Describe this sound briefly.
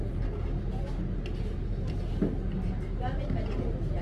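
Low, steady hum of vehicle engines idling.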